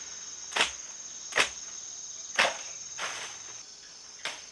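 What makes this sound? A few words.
knocking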